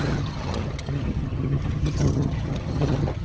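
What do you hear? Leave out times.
Wind buffeting an action camera's microphone on a mountain bike descending a dirt singletrack, a rumbling rush with the tyres running over dirt and short knocks from the bike over bumps.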